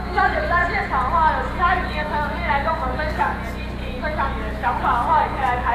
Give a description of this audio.
Walking through the site in protest, People and students occupied the Legislature, Binaural recordings